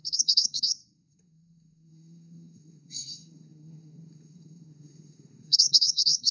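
A caged songbird chirping in two quick runs of high, rising notes, about four notes just after the start and about six near the end, with one fainter call in between; a steady low hum runs beneath.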